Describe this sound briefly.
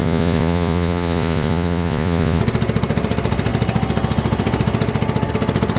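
Engine of a small motorized outrigger boat (bangka) running steadily under way, a loud, fast, even pounding beat.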